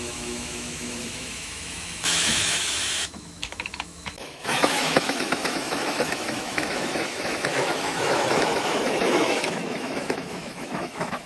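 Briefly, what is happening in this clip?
Circular cold saw cutting through a solid round steel bar.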